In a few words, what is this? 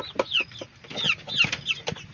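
knife chopping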